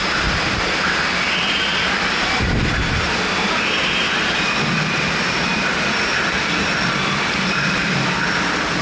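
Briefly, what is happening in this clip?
Steady, loud rushing noise.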